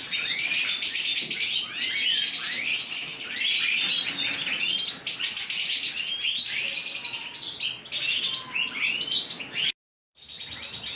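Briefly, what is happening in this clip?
European goldfinches singing.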